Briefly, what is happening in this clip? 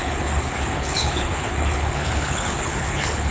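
Steady, high-pitched insect trill, typical of a cricket, continuing unbroken, over a low rumble and a few faint ticks.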